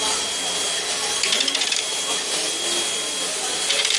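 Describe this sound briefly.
A metal coin spun and rattling on a wooden tabletop: four short bursts of fast clatter as it wobbles down, and one single click, over a steady background hiss with a faint high whine.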